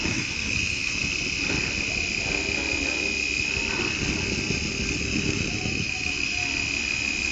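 Crickets trilling faintly and steadily at a high pitch.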